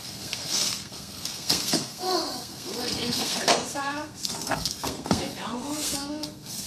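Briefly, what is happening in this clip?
Wrapping paper being ripped and crumpled off a gift box in short crackling bursts, among young children's voices.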